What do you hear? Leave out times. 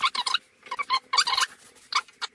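Hands rubbing and pressing epoxy-wetted fiberglass tape into a plywood corner.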